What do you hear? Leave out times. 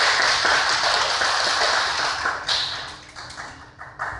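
Small audience applauding.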